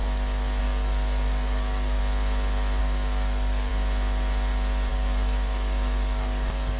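Steady electrical mains hum with a stack of even overtones, over faint hiss.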